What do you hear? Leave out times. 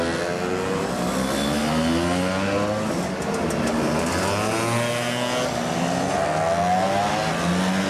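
Motor scooters riding past one after another, each small engine's pitch rising as it accelerates away, the revs of several overlapping.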